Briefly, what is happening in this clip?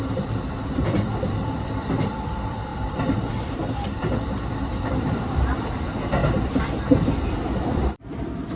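Running noise inside the passenger cabin of a JR West 289 series electric limited express train: a steady rumble of wheels on rails, weighted to the low end.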